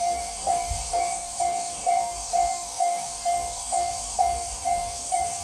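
Japanese railway level crossing's warning bell ringing steadily, about two dings a second, each struck sharply and fading: the crossing is active, warning of an approaching train.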